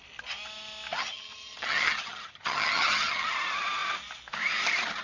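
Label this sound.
RC truck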